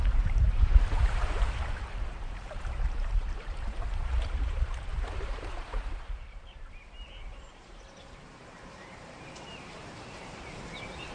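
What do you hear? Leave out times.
Beach field recording.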